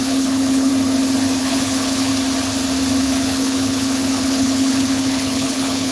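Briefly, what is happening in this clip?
Diced chicken and shredded carrots sizzling in ghee in a metal wok while a slotted metal spoon stirs and scrapes against the pan, giving scattered clicks. A steady low hum sits underneath.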